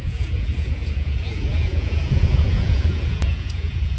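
Wind buffeting the microphone: an uneven low rumble that swells past the halfway point, with a single faint click near the end.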